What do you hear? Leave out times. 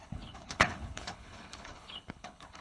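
Irregular sharp knocks, clicks and short scrapes of hand tools and solar-panel cable being handled on a corrugated metal roof, about a dozen in all and spaced unevenly.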